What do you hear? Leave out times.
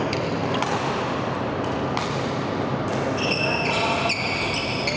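Doubles badminton rally.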